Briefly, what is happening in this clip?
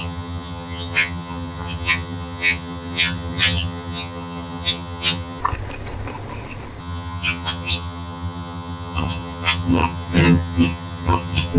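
Close-miked eating sounds of a person eating chicken curry and rice by hand: a steady run of short chewing clicks and mouth smacks.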